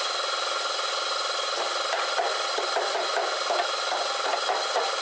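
Irregular scraping and rubbing from hand work on a wooden sofa frame strung with zigzag springs. It begins about two seconds in, over a steady background hum.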